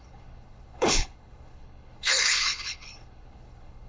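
A person sneezing: a short sharp burst about a second in, then a longer breathy sneeze a little after two seconds.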